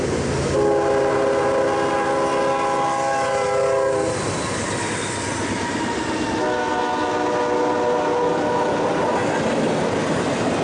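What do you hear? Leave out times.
Norfolk Southern diesel freight locomotive's air horn blowing the grade-crossing signal: two long blasts, a short one and a long one.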